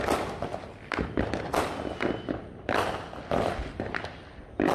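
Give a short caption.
Fireworks going off all around in rapid, irregular succession: sharp bangs and crackling pops, several of them deeper booms.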